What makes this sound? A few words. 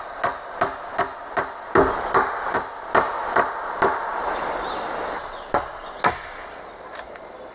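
wood striking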